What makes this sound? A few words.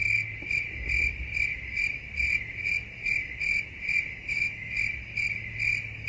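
insects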